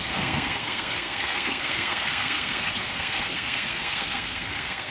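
Heavy rain pouring down, a steady dense hiss of falling water.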